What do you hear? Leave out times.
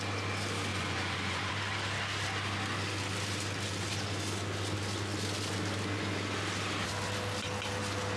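Street traffic noise over a steady low hum.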